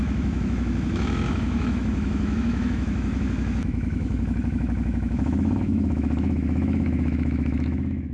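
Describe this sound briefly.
ATV engine running under throttle.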